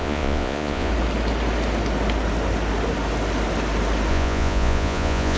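Steady rushing of a mountain river, with a low rumble of wind on the microphone and a few faint clicks.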